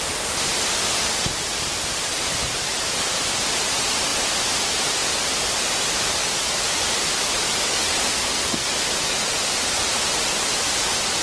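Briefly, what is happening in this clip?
Steady, even rush of a waterfall and the river running over boulders below it.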